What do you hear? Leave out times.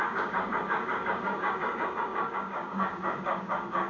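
Steam-locomotive chuffing from an H0 model steam locomotive as it pulls its train.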